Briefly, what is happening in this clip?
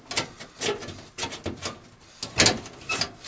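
Irregular clicks, knocks and scrapes of a door lock actuator and its bracket bumping against the sheet-metal inner panel of a van's sliding door as it is worked into position, its welded-on bolts catching on the way in.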